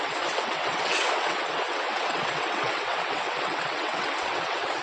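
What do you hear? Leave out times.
Shallow mountain stream rushing steadily over a gravel bed, with a few short, sharp knocks of a shovel against stones in the water.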